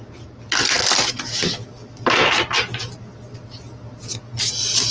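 A deck of oracle cards being shuffled by hand: three short bursts of card noise, about a second in, just past two seconds, and near the end.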